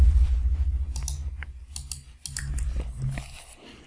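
A handful of soft, irregular computer keyboard keystrokes over a faint low hum, as a short word is typed and the file is saved and run.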